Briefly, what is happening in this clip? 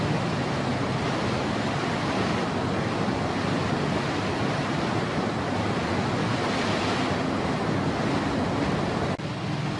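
Stream water rushing down a rocky cascade of white water: a steady, even roar of flowing water.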